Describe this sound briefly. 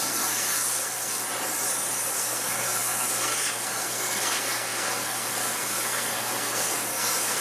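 Cutting torch hissing steadily as it burns through rusted truck bed bolts, a loud rushing hiss with a constant low hum underneath.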